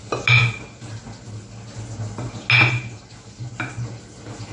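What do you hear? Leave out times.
A wooden rolling pin knocking on a granite worktop as flatbread dough is rolled out.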